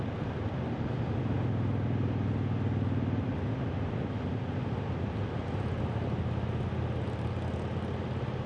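Road traffic going by: a motor vehicle's engine hum, stronger about one and a half seconds in and again later, over a steady rushing noise.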